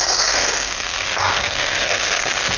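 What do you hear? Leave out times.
Butter sizzling in a hot frying pan.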